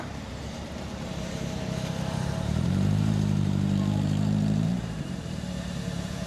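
Triumph Spitfire's four-cylinder engine pulling away. The engine note swells about two and a half seconds in, holds steady for about two seconds under throttle, then drops back as the throttle is lifted.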